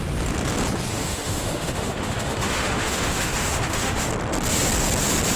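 Strong wind blowing across the phone's microphone, a loud, rumbling rush that grows louder about two and a half seconds in.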